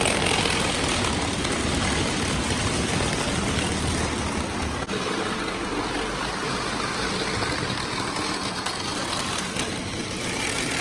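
Hornby OO-scale Murdoch model locomotive running on the track, pulling tank wagons: a steady whirring rumble of its electric motor and wheels on the rails, which cuts off suddenly near the end.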